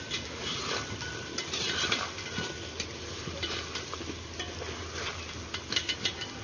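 A perforated metal skimmer stirring fried chicken pieces into frying onions and garlic in a metal pot, scraping and clinking against the pot over a steady sizzle of hot oil.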